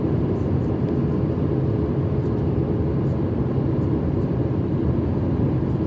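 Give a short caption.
Steady cabin noise of a Boeing 737-700 in flight, heard inside the cabin at a window seat over the wing: the drone of its CFM56 turbofan engines mixed with rushing airflow, with a few faint steady tones.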